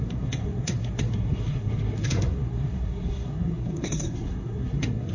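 Irregular metallic clicks and clinks of wrenches working on the bolts of a rear brake caliper as they are tightened, with a sharper cluster about two seconds in and another near four seconds, over a steady low rumble.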